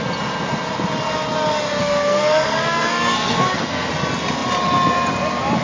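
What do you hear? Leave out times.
Datsun A12 four-cylinder engine of a mini Caterpillar Challenger crawler running steadily while the crawler pulls a potato plow through soil.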